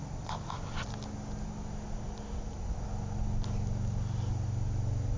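Steady low engine hum that grows louder about three seconds in, with a few light clicks.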